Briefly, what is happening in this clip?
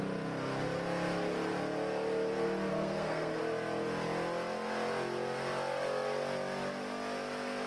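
A 454 cubic-inch big-block Chevy V8 crate engine on an engine dynamometer, making a full dyno pull.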